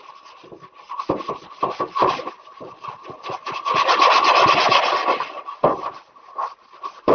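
A plastic sponge loaded with soapy cleaning clay scrubbing grease off the inside of a metal grill lid: quick back-and-forth rubbing strokes, thickest and loudest about four to five seconds in. A couple of sharp knocks come near the end.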